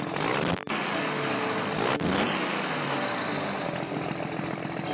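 Loud engine running and revving, with a high whine gliding downward. The sound drops out briefly just under a second in, and a sharp hit comes about two seconds in.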